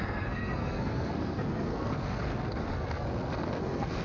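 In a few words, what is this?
siren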